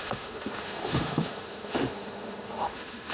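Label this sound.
swimming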